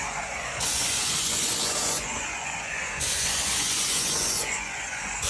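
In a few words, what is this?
steam mop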